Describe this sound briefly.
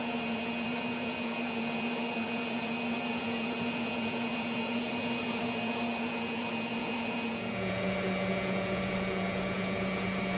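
Steady hum of an electric machine motor running in a metalworking shop.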